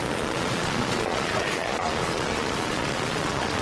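Steady, gentle sizzle from chicken and par-boiled basmati rice in a hot pan on the stove, with a couple of faint taps of a metal slotted spoon about one and two seconds in.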